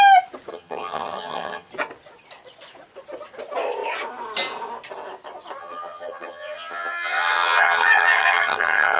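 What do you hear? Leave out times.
Roosters crowing, with four loud crows.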